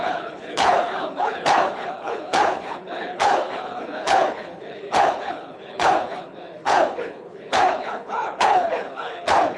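A crowd of Shia mourners performing matam, slapping their bare chests in unison in an even beat a little faster than once a second. Between the strikes, the crowd's voices shout together.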